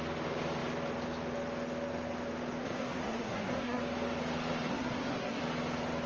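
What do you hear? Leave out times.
Outboard motor running steadily with the boat under way, a constant hum, over a steady rush of water from the wake.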